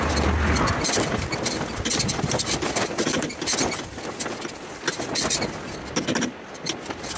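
Irregular metallic clicks and scrapes as the upper splined steering shaft of a Fordson Dexta tractor is turned and threaded down into its steering column, with one sharper knock about three seconds in.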